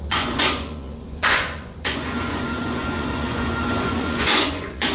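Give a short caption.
Heavy steel smoker tank with its firebox being rolled over on its stand: six loud metal clunks and bangs, with a steady mechanical hum running between them.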